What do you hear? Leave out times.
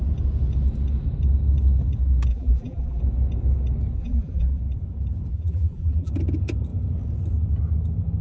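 Car driving on a wet road, heard from inside the cabin: a steady low engine and tyre rumble.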